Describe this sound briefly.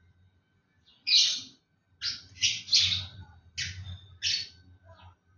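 Caged lovebirds calling: a long run of short, high chirps in quick clusters.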